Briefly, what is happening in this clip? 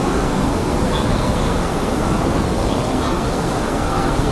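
Steady low outdoor background rumble with short, faint bird chirps scattered through it.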